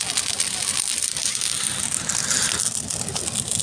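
Dry brushwood fire crackling, with many sharp irregular snaps and pops from the burning twigs.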